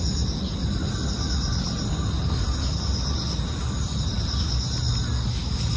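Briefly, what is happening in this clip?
Crickets and other insects chirping steadily, in several high pitches at once.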